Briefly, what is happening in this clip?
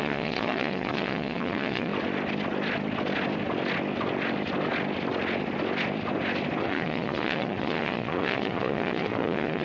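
The engine of a 1929 helicopter car running steadily, driving its large flat disc propeller, which spins and moves up and down, through a chain-driven jackshaft and transmission. It is a steady mechanical drone with a fast, even clatter, dull in tone as on an old film soundtrack.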